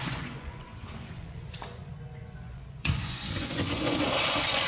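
Sloan high-efficiency urinal flushing: its flushometer valve opens with a sudden click about three seconds in, followed by a steady rush of water through the bowl.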